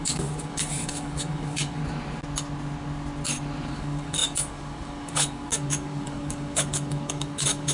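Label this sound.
sieve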